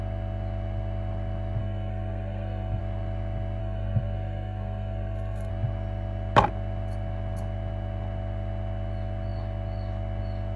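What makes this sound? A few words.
electrical hum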